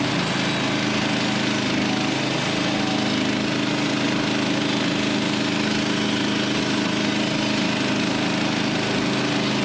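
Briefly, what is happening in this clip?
Woodland Mills HM130 Max portable bandsaw mill running steadily under load, its gasoline engine and band blade cutting through a frozen, snow-covered log.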